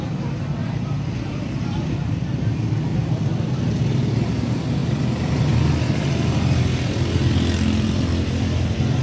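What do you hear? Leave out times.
Steady low rumble of a vehicle engine idling, with indistinct voices.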